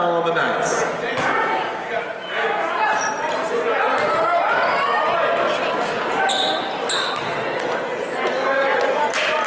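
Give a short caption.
Sounds of a basketball game in a gym: the ball bouncing on the hardwood court, with many short sharp clicks, and players and spectators calling out, all echoing in the large hall.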